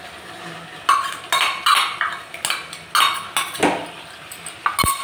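Steel spoon scraping and clinking against a stainless-steel bowl, a quick run of ringing metal scrapes as spice paste is emptied out of it into the wok, ending in one sharp knock.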